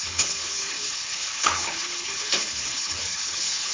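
Meat sizzling as it fries in hot oil in a pan, stirred with a spatula that knocks against the pan three times.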